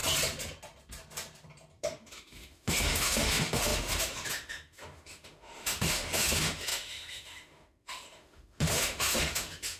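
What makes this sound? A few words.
punching bag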